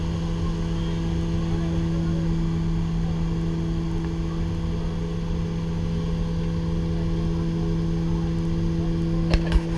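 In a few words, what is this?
turboprop aircraft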